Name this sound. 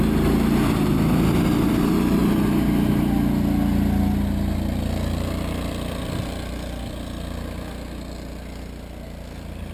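ATV engine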